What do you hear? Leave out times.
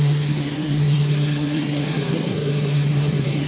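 Honda 270cc, 8.5 hp single-cylinder small engine running steadily at a constant speed.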